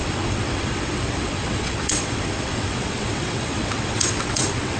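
A cigar lighter clicking as it is fired to light a cigar: one sharp click about two seconds in, then two more close together near the end, over a faint steady background noise.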